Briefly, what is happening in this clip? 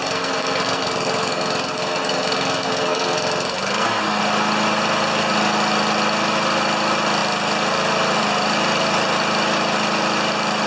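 A few clicks and knocks.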